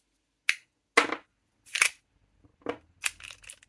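Washi tape rolls and their clear plastic wrapping being handled: a few sharp separate clicks about a second apart, then a quick run of small crinkles and clicks near the end.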